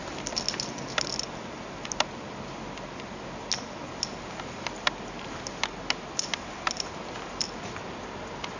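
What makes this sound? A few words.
clicks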